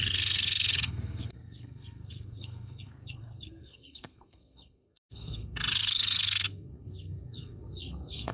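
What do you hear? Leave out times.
White-bibbed babbler (tepus pipi perak) calling.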